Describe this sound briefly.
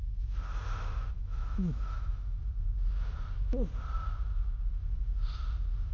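An elderly man sobbing.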